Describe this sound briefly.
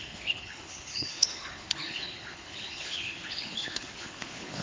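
Songbirds singing in an early-morning dawn chorus: many overlapping chirps and quick trills from several birds, faint against a steady outdoor background.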